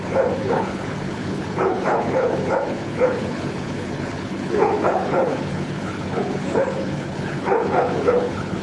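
Shelter dogs barking in repeated bursts of several quick barks, a burst every couple of seconds, over a steady low hum.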